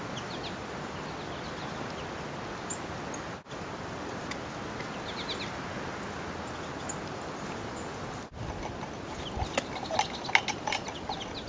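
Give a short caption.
Small wild birds chirping with short, high notes over a steady outdoor hiss.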